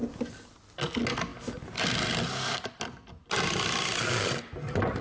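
Power driver running in two bursts of about a second each, backing screws out of the rocker stretchers, with a few wooden knocks before them.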